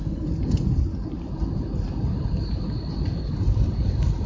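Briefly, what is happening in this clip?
Steady low road and engine rumble inside the cabin of a Tata Tiago hatchback driving at speed, heard with a newly fitted under-bonnet insulation pad damping the engine noise.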